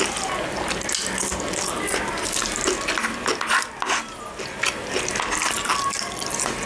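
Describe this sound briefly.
Wooden spoon and wooden fork pulling apart saucy braised pork hock (pata tim) on a wooden plate: many short wet clicks, sticky squelches and light knocks of the utensils against the plate.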